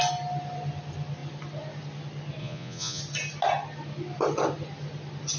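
Stainless steel bowls and a spoon clinking: a knock at the start sets a bowl ringing for about a second, then a few spoon taps and scrapes on steel as gram flour is tipped in and stirred. A steady low hum runs underneath.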